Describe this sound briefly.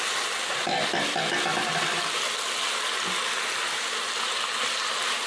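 Chicken breast pieces sizzling as they sear in the Ninja PossibleCooker's pot, browning so their juices come out, with a steady hiss throughout.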